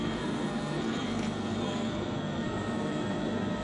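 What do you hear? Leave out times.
Steady drone of running machinery and fans in a metalworking workshop.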